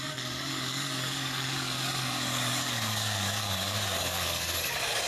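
Modified John Deere 4440 pulling tractor's turbocharged diesel at full throttle, dragging the pulling sled down the track. From about three seconds in the engine note sags lower under the load. A high turbo whine swells to its loudest as the tractor passes about five seconds in, then drops in pitch as it moves away.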